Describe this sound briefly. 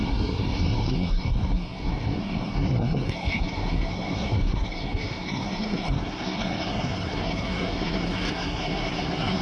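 John Deere 5210 tractor's diesel engine running steadily as the tractor churns through deep mud in a flooded paddy field.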